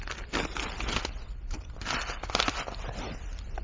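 Foil-lined food pouch being torn open and pulled apart, with a run of irregular crinkles and crackles from the stiff foil.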